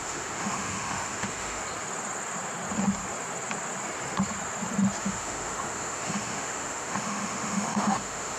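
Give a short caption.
Steady high-pitched insect chorus, with a few faint clicks and soft taps scattered through it.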